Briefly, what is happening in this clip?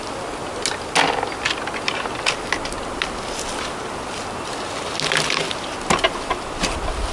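Scattered knocks, clicks and rustles of handling work at a felled log: a chainsaw that is not running is set down on the log, and there are footsteps in grass and leaf litter and knocks from a wooden-handled pole.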